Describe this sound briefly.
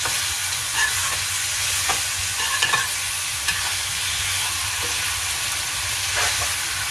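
Marinated chicken pieces sizzling in oil in a stainless-steel pan on a low flame, a steady hiss. A metal spoon stirs them, clinking and scraping against the pan at irregular moments.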